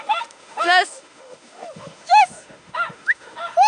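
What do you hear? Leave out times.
Dogs barking in short, high-pitched yaps, about ten of them in quick, irregular succession.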